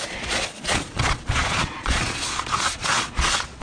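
A wipe rubbed over a large rubber stamp to clean off red distress ink, in a run of short, uneven scrubbing strokes, with a couple of light knocks near the end.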